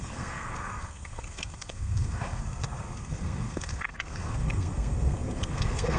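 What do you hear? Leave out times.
Metal tools and steel hub parts clinking and knocking as a truck's front wheel hub is taken apart.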